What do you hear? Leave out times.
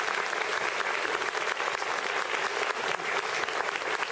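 Audience applause.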